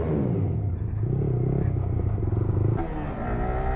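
Yamaha R15 V3's single-cylinder engine and exhaust under way, its pitch falling just after the start, holding fairly steady, then climbing again about three seconds in and dropping back near the end.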